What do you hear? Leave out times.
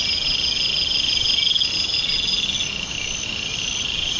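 Night chorus of singing insects, crickets and bush-crickets.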